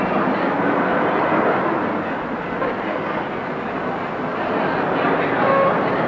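Steady background noise, an even hiss-like hum with no distinct events, dipping slightly in the middle.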